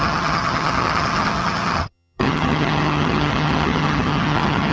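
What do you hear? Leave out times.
Tata Cummins 6BTA turbocharged six-cylinder diesel in a generator set running steadily on its load trial after an overhaul.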